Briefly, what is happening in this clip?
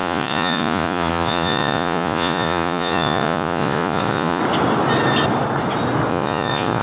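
Grackles and blackbirds squawking incessantly in short, repeated high calls over a steady background hiss.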